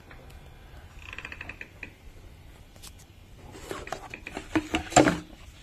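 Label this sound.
handling noise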